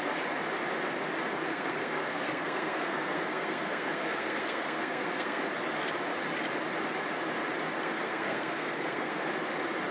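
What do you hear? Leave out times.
Steady rushing noise on a Boeing 737 flight deck in flight: air streaming past the airframe and the air-conditioning.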